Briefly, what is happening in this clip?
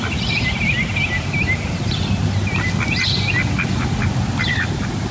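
Small songbirds chirping and trilling over and over, with short high notes and quick rattling trills, above a faint low steady rumble.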